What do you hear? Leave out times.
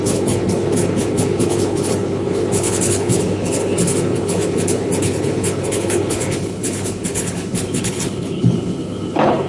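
Black felt-tip marker writing hand-lettered capitals on paper: faint runs of short pen strokes over a low steady room hum.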